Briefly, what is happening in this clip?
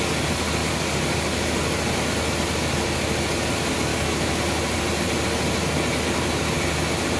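Large sawmill log band saw running steadily while sawing a trembesi (rain tree) log: a dense, continuous machine drone with a strong low hum.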